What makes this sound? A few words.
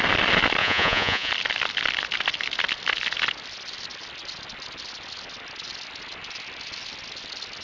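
fire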